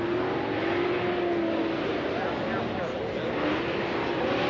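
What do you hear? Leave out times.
Off-road race car engines revving up and down again and again as the vehicles run the course.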